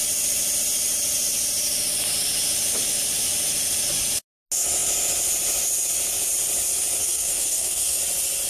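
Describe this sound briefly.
Steady hiss of compressed air and atomised paint from a gravity-feed spray gun spraying a car fender.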